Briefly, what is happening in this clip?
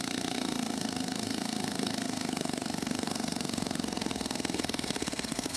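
Conley 120 DOHC four-stroke glow engine running with a wooden propeller, slowing steadily from about 4,900 rpm so its pitch falls.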